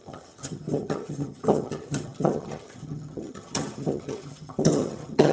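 Screw being backed out of a microwave's sheet-metal mounting plate with a hand screwdriver: a run of short, irregular squeaks and scrapes, about two a second, as the screwdriver turns.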